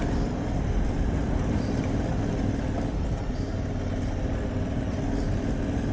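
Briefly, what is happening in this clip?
Aprilia Tuareg 660's parallel-twin engine running under way off-road.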